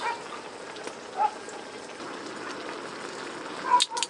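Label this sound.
pouring liquid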